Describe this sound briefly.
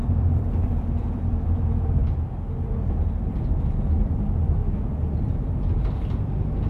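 A bus's engine running under way, heard from inside the passenger cabin.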